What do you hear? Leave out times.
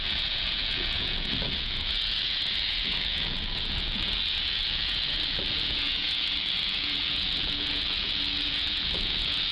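Steam locomotive 4936 'Kinlet Hall', a GWR Hall-class 4-6-0, letting off a lot of steam in a loud, steady hiss as it leaves, with a low rumble underneath.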